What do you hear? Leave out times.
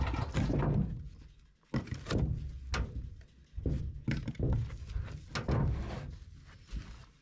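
Corded circular saw cutting through thick rough-cut lumber, its pitch sagging under load.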